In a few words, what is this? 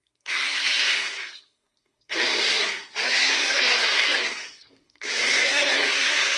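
immersion blender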